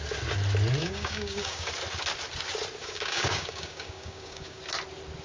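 Hands pressing and smoothing loose compost into a plastic seed tray, with scattered short rustling and scraping strokes. A brief hummed sound from a person rises in pitch about half a second in.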